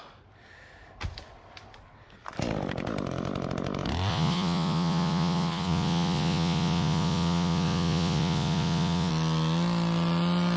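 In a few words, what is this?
chainsaw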